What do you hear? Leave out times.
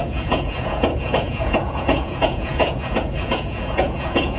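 Rapid shots from a 3D-printed FGC-9 9mm carbine, played back over room speakers.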